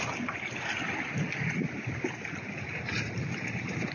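Small sea waves lapping and splashing against shoreline rocks in a steady wash, with irregular low bumps of wind on the microphone.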